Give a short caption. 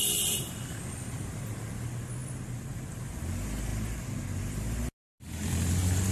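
Steady rumble of street traffic, cars and jeepneys passing.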